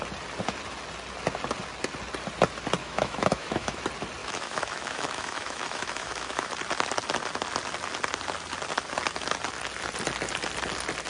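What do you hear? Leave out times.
Rain falling steadily on a camping tent: a constant patter with many separate sharp drop taps, a few of them louder.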